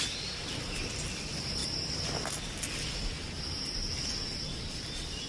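Insects chirring steadily in the background in a high, even drone. A brief rustle comes at the start and a single faint click near the middle.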